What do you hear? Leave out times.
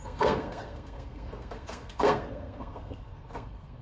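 Handling knocks and clunks from the top cover of an air-conditioner condenser unit being shifted and set back into place: a series of sharp knocks.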